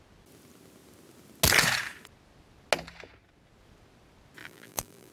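A single shot from a Ruger 10/22 semi-automatic rifle firing a CCI Mini Mag .22LR round: a sharp crack about one and a half seconds in that fades out within half a second. A second, shorter crack follows about a second later, and a faint click near the end.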